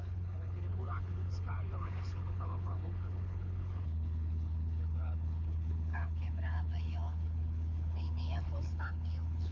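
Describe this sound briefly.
Steady low drone of a Volkswagen Kombi's engine heard from inside the cab while driving, with a voice over it.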